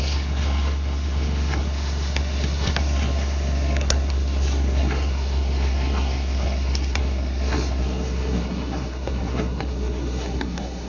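A loud, steady low rumble with scattered light clicks, easing off a little in the last few seconds.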